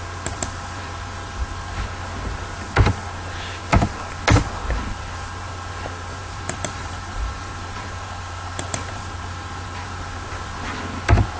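Computer mouse and keyboard clicks: three sharp clicks about three to four seconds in and two more near the end, over a faint steady hum.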